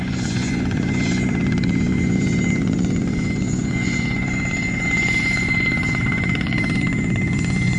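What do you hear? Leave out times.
Helicopter in flight.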